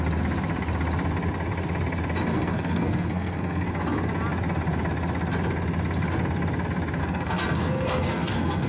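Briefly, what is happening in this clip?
Powertrac Euro 50 tractor's three-cylinder diesel engine running steadily under load as it pulls a two-axle trolley up a dirt slope.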